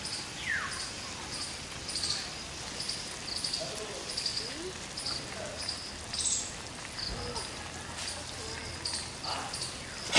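Outdoor background of short high chirps repeating about twice a second, with one falling whistled call about half a second in, and a brief sharp clatter near the end.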